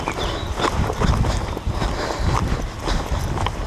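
Irregular crunching and crackling of movement over a dirt track strewn with dry twigs and brush, several small cracks a second, over a low rumble on the microphone.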